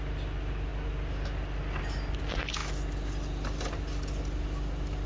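Thin wooden slats knocking against each other and the rim of a large aluminium cooking pot as they are stacked into a rack, with a few sharp knocks about two and a half seconds in and again near four seconds. A steady low hum runs underneath.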